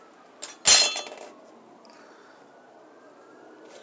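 Steel knife blanks clinking and clattering against each other and the workbench as they are handled: a sharp clink at the start and a louder, ringing clatter about a second in.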